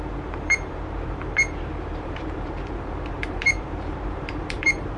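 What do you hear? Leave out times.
Action camera button beeps as the on-screen menus are stepped through: a series of short, high, identical beeps at irregular intervals, often in quick pairs or threes, some with a faint button click. A steady low hum runs underneath.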